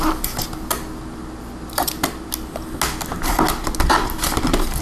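Scattered light clicks, taps and rustles of a cardboard toy box and its plastic packaging being handled as a doll is worked loose from it.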